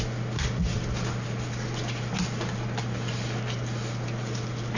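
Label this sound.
card holders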